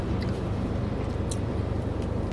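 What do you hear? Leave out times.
Steady low rumble of a car running, heard from inside the cabin, with a few faint clicks.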